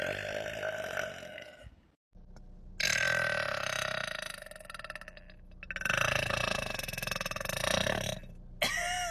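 A woman burping loudly: three long, drawn-out burps one after another, each lasting two to three seconds, then a brief shorter sound near the end.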